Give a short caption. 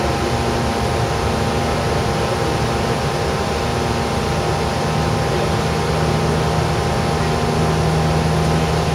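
Steady mechanical hum over an even hiss, with several constant tones, one low and a group higher up, holding level throughout.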